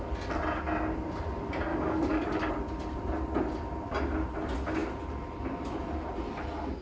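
Motorised automatic sliding steel gate rolling open along its ground rail: a steady rolling rumble with rattling and light clicks from the gate's wheels and frame.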